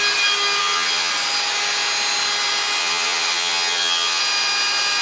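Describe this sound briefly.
Handheld DeWalt electric router running with a steady high whine, its bit cutting into the edge of a high-density polyethylene cutting board.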